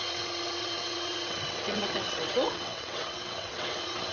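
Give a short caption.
Electric hand mixer running steadily, its beaters whirring through thick cake batter in a plastic bowl.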